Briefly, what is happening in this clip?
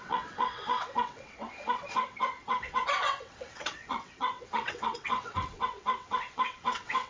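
Chickens clucking in quick, repeated notes, broken by a few short pauses and a few brief knocks.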